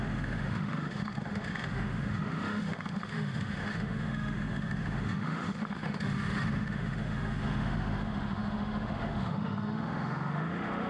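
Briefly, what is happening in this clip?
Mercedes-AMG GT S's twin-turbo V8 running loud through its exhaust, revved up and back down a few times.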